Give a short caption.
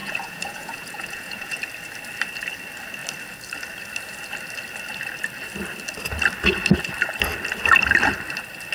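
Underwater ambience as heard below the surface: muffled water noise over a steady high hum, broken by a few short, louder bursts of water movement.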